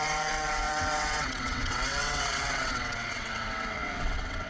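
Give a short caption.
KTM SX 50's small two-stroke single-cylinder engine heard from on board the bike, revving high and dropping off again and again as the throttle is worked around a motocross track.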